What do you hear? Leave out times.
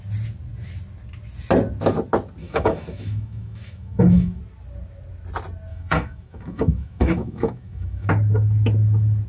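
Irregular clinks and knocks of rusted metal parts, a corroded car body-mount bolt with its rubber bushing and washers, being handled and set down on the car's steel floor pan.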